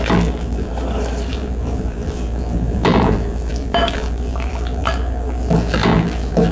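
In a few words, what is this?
spoon and pot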